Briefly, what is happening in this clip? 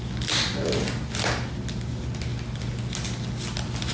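Hands handling packaging: light rustling and scattered clicks.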